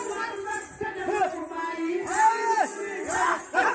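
A group of men shouting and chanting together for a Muharram folk dance, their long calls rising and falling in pitch, the loudest about two and a half seconds in and again just before the end.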